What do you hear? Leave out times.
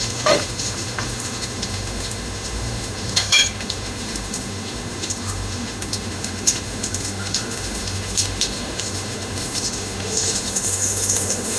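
Tortang talong (eggplant omelette) frying in oil in a nonstick pan.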